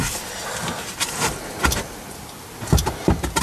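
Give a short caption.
A cardboard template being pushed up against the van ceiling with a stick: scattered knocks, taps and scrapes.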